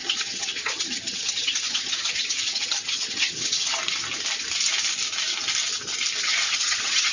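Mustard seeds frying in hot oil for a tempering (tadka), sizzling with a dense run of small crackles and pops over a steady hiss.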